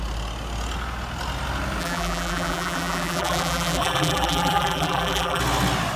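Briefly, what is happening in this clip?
Kubota farm tractor's diesel engine running under load as the tractor pushes soil with a front dozer blade.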